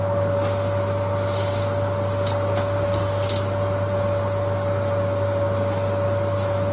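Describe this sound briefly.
Steady electrical hum with a constant mid-pitched tone over it, and a few faint light clicks and taps from small parts and a thin tool being handled.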